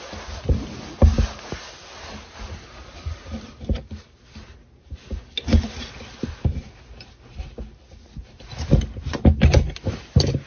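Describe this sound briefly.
Irregular clicks, taps and light metal rattles as an aluminum smartphone video cage and its handles and screws are handled and repositioned during assembly.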